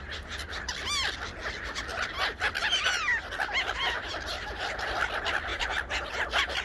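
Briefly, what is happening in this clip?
A flock of gulls, ducks and geese calling over one another almost without pause.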